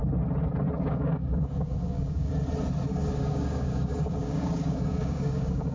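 Motorcycle engine running steadily while under way, with wind rushing over the bike-mounted microphone, the wind hiss growing stronger from about one and a half seconds in.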